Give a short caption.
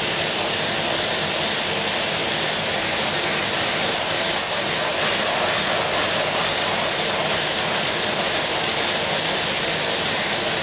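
Steady spraying hiss of spray-on chrome equipment, running without a break at an even level.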